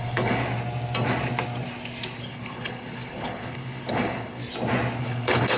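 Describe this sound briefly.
Spatula stirring and scraping ground pork around a nonstick frying pan in repeated strokes over a steady low hum.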